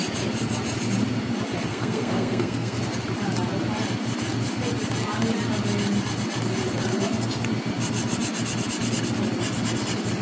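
Wooden pencil scratching faintly on paper in rapid shading strokes, over a faint steady low hum.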